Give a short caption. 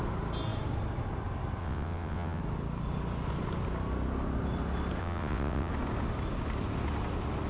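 Steady wind and road noise from riding a two-wheeler through traffic.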